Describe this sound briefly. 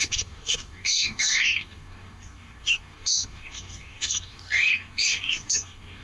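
Budgie and cockatiel nestlings cheeping inside a wooden nest box.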